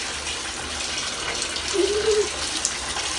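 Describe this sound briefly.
Water running steadily from a bathtub tap into the tub.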